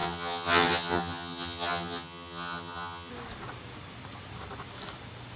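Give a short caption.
Crunching and scuffing of shuffling footsteps and movement on snowy ground.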